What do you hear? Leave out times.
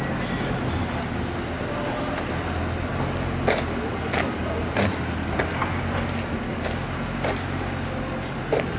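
Street traffic noise: a steady low hum of motor vehicles running nearby.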